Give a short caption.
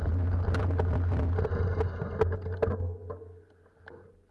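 Wind rumbling on the microphone of a camera riding on a mountain bike over a gravel track, with clicks and rattles from the bike and stones under the tyres.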